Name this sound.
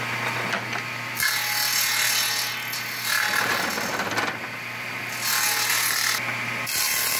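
table saw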